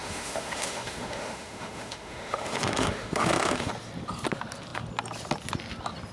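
Handling noise from a landing net holding a carp as it is carried over grass and laid on an unhooking mat: scattered knocks and rustles, with a louder rustling burst about three seconds in as the net goes down on the mat.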